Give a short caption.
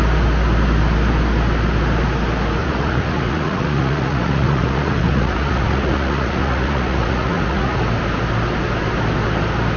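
Steady low rumble and hum of ambient noise in a Shonan Monorail station, with no one speaking.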